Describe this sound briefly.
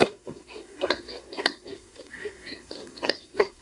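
Biting into and chewing the crisp fried crust of a McDonald's sweet potato and caramel pie: a continuous crackly crunching.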